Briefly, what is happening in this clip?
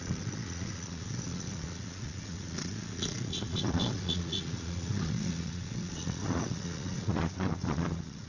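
Motorcycle engine of a tricycle running steadily while riding through traffic.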